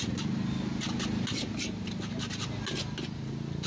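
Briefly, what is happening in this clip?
Metal spatula scraping and clanking against a steel wok as rice is stir-fried, many quick strokes through the whole stretch. A steady low rumble runs underneath.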